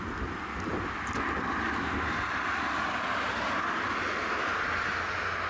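Distant farm tractors hauling silage trailers across a field: a steady low engine drone under a rushing noise that grows louder about one and a half seconds in.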